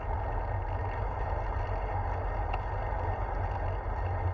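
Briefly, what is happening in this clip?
Steady wind rumble and road vibration picked up by a handlebar-mounted GoPro Hero 4 on a moving bicycle, with a few sharp clicks scattered through it.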